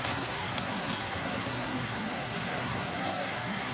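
Floured pieces of meat sizzling in melted butter in a frying pan: a steady sizzle with scattered small pops and crackles, over a low steady hum.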